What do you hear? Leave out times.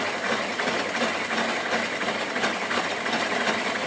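Home-built steam donkey's twin horizontal steam engines running on boiler steam, a steady fast chuffing with a hiss of steam. The throttle is open to draw steam off a boiler close to its 125 psi pop-off setting.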